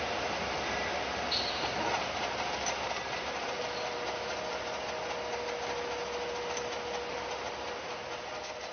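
Metal lathe cutting into a spinning 25 mm metal plate under coolant: a steady cutting and machine noise, with a thin steady whine from the tool joining about three and a half seconds in and fading near the end.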